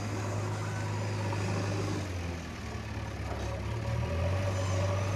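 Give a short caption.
JCB 3DX backhoe loader's diesel engine running.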